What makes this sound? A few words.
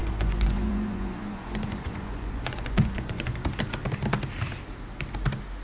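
keyboard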